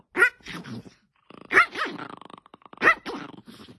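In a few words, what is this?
dog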